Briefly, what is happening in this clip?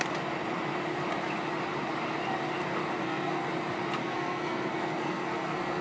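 Cabin noise of an Airbus A320 taxiing slowly with its engines at idle: a steady hum with one steady mid-pitched tone running through it.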